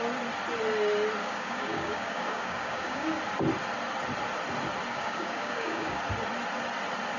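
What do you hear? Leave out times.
A kettle heating water, giving a steady rushing hiss.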